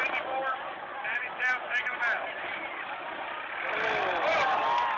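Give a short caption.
Demolition derby cars' engines running and revving on a dirt track, mixed with crowd noise and voices.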